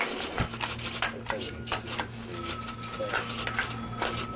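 Irregular sharp clicks and taps, a few a second, over a steady low electrical hum.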